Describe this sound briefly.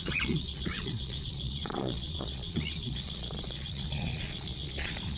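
Pond-side chorus of frogs and insects: a steady, high, pulsing trill.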